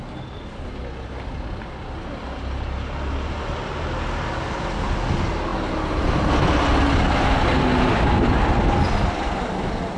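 A motor vehicle passing close by on the street, its engine and tyre noise swelling to a peak about seven seconds in, then easing off.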